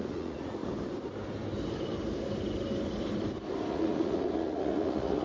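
Helicopter flying an aerobatic display with a smoke trail: its turbine engine and rotor make a steady whirring noise that grows louder about three and a half seconds in.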